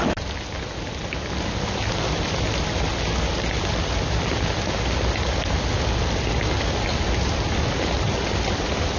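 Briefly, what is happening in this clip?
Steady rain falling on the forest and the teepee canvas, an even hiss with scattered single drops.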